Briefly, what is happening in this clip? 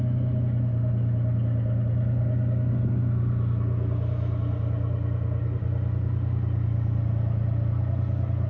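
Turbocharged Corvair Corsa 180 hp air-cooled flat-six running steadily at idle.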